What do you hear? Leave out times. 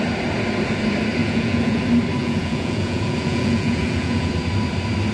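An EN57 electric multiple unit rumbling as it pulls into the station, with a thin steady whine.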